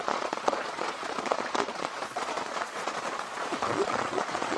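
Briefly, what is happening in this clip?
Heavy rain pattering steadily and hard on the canvas of a military Arctic tent, heard from inside.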